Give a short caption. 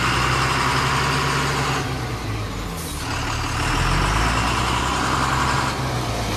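Heavy vehicle's engine running steadily.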